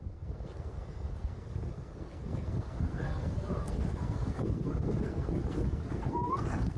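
Wind buffeting the microphone, a steady low rumble, with a few faint short chirps over it.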